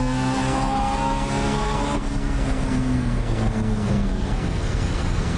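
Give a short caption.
Mazda RX-7's 13B rotary engine at racing speed, heard from inside the car's stripped cabin.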